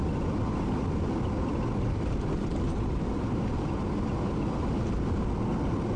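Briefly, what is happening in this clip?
Car driving steadily on an asphalt road, heard from inside the cabin: a constant rumble of engine, tyres and wind.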